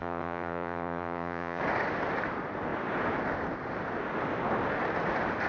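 Wind rushing over a helmet-mounted camera's microphone during a fast run down a groomed ski slope, mixed with the steady hiss of edges carving on packed snow.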